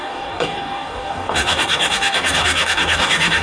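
A single sharp tap about half a second in, then water-dipped sidewalk chalk scribbling on printer paper in quick back-and-forth strokes, about seven a second, colouring in a square.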